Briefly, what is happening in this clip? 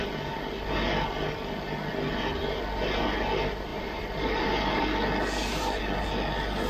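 Steady receiver noise, a hiss with small swells, from a single-tube 6J1 shortwave SDR receiver with no antenna connected, heard through the software's audio output. The input variable capacitor is being turned for the strongest noise, the sign that the front end is peaked on the wanted frequency.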